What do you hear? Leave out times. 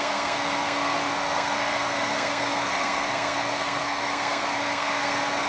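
Hair blow dryer running steadily on a continuous loud rush of air, with a steady motor hum underneath.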